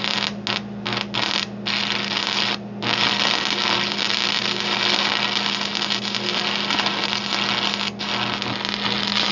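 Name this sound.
arc welder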